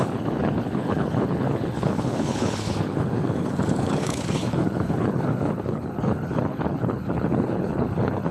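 Heavy wind noise buffeting the microphone of a moving motorbike, with the engine and road noise running beneath. A brighter hiss about two and a half and three and a half seconds in, as oncoming scooters go past.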